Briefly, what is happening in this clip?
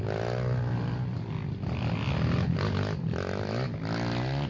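Several dirt bike engines revving unevenly under load as the bikes climb a steep, muddy slope, their pitch rising and falling with the throttle.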